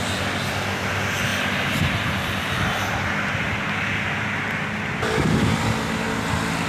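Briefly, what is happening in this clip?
Road traffic.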